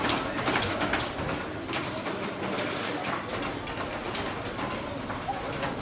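Caged white doves cooing, over a run of rattling clicks and knocks from a wire cage cart being pushed across paving stones.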